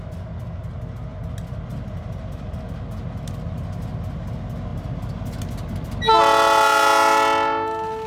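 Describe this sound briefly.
Diesel locomotives running slowly toward the listener at switching speed, their engines a steady low rumble that grows a little louder.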